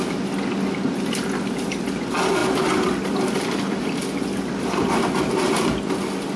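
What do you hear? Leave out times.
Aquarium gravel vacuum siphoning: water running and splashing through the hose into a bucket while the tube works through the gravel.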